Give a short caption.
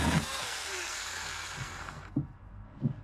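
Electric chainsaw motor switched on at full speed.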